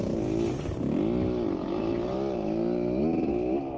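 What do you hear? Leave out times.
Dirt bike engine revving hard under load, its pitch rising and falling again and again as the throttle is worked.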